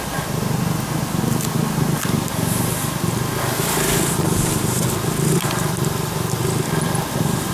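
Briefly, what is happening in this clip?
Domestic cat purring steadily while settling into a plush cat bed in a cardboard box.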